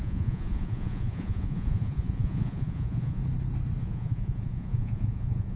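Royal Enfield Classic 350's single-cylinder engine running at a steady pace under way, heard through a microphone inside the rider's helmet.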